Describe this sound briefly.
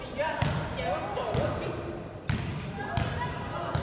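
Players' voices calling and chatting in a large, echoing sports hall, with repeated sharp thuds of a ball being hit and bouncing on the court during a volleyball game.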